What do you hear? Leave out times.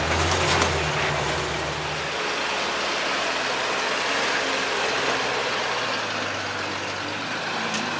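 ZIL-164 dump truck's six-cylinder petrol engine running as the loaded truck drives, its pitch stepping up and down.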